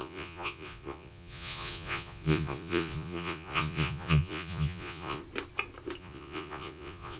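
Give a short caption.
Close-miked chewing of a chocolate-coated Magnum ice cream bar, the chocolate shell crunching and crackling between the teeth, with a few louder crunches along the way.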